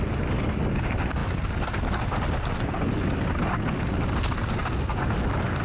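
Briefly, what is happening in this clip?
Mountain bike descending dirt singletrack: wind buffeting the microphone mixes with knobbly tyres rolling over dirt and dry leaves, and the bike rattles and clicks over bumps. The sound is loud and unbroken.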